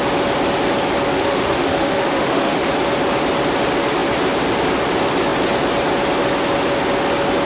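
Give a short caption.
Loud, steady machinery noise of a ship's engine room, its engines and auxiliary machinery running together, with a steady high whine and a mid-pitched hum held over the din.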